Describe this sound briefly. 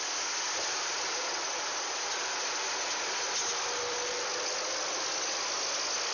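Zetor 3011 tractor's two-cylinder diesel engine running steadily and loud as the tractor is driven, heard from inside the cab.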